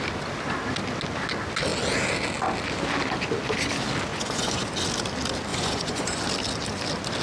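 A match struck on a matchbox to light a wood fire, among a scatter of short, sharp clicks and taps as dry sticks are handled.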